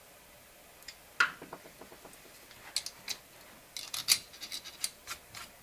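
Small metal parts handled on a workbench while a part is fitted into a cordless drill's chuck and the chuck is worked by hand: a sharp knock about one and a half seconds in, then a scattered run of clicks and scrapes.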